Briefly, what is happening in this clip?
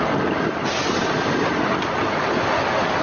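Miniature train's open passenger cars rolling along the track: steady rattling and clatter of the wheels on the rails.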